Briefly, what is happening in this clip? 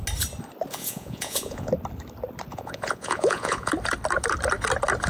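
Fork beating raw eggs in a ceramic bowl.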